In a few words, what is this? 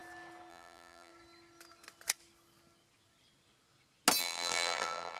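pistol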